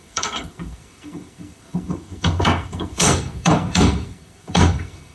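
Convertible top frame's rear arm being fitted onto its body mount by hand: a series of irregular knocks and clicks, loudest a little past the middle, as the parts are lined up for bolting.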